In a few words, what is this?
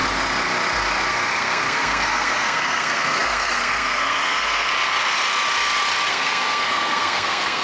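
engine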